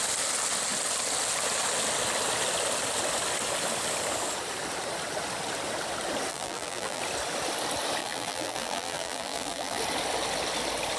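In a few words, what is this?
stream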